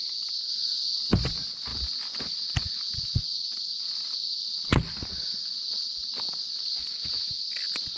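Steady high-pitched insect drone from the bush, broken by a few sharp wooden knocks, two of them loud, about a second and a half and five seconds in.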